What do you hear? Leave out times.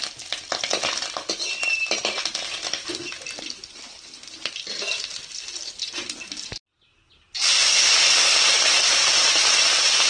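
Small river fish frying in hot oil in a wok.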